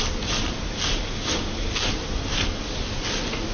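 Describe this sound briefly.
Fingernails scratching a dry, dandruff-flaked scalp through short natural hair.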